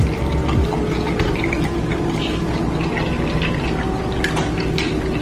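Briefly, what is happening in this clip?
Close-up eating sounds of fried chicken in spicy sauce being chewed: scattered small wet clicks and smacks.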